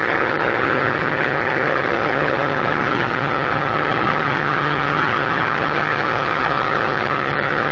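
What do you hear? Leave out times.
Three English Electric ZB diesel-electric locomotives working hard, hauling a heavy paper train up a grade.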